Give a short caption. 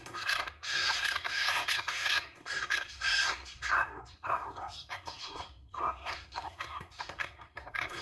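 Male chukar partridge calling.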